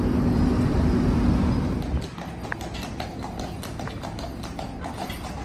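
A steady hum that stops about one and a half seconds in, followed by an even run of sharp clacks, about four a second.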